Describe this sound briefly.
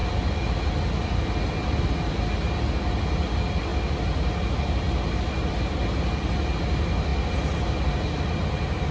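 2006 NABI 40LFW transit bus with a Cummins ISM diesel, heard from inside the passenger cabin: a steady low engine rumble with road and body noise and a faint steady whine.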